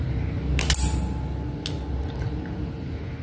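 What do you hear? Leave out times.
Scissors snipping open the plastic casing of a small sausage.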